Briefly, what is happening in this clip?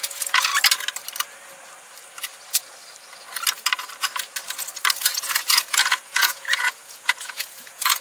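Screw-type bar clamps being handled and tightened on pine boards and a metal level.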